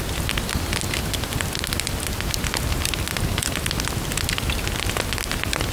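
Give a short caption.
Wood fire crackling.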